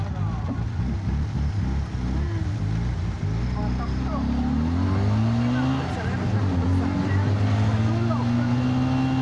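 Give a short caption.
Tuk-tuk engine pulling away and accelerating, its pitch climbing through the gears with sudden drops at the gear changes.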